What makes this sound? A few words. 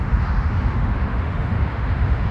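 golf putt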